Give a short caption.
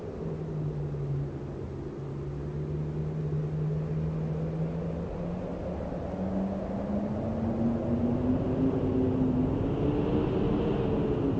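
Howling wind.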